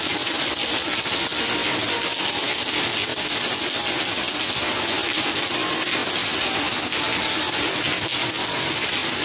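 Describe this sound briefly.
Heavy rain falling steadily, pattering and splashing into puddles on a tiled floor, with many close drop impacts.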